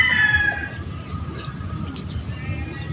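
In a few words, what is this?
animal call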